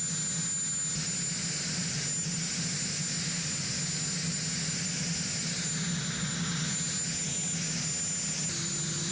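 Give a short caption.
Marine One, a Sikorsky VH-3D Sea King helicopter, running on the ground with a steady high turbine whine over a low hum.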